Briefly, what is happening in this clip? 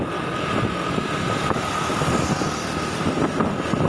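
Motorbike on the move: a steady rush of wind and road noise over the engine, with a steady high whine.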